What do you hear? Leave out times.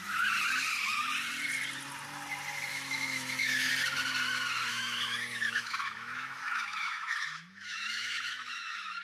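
BMW drift cars' engines revving up and down again and again as the cars slide, with tyres squealing on the concrete throughout.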